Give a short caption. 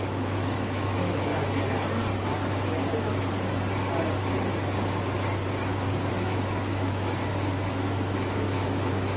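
Steady low mechanical hum under an even background hiss and murmur.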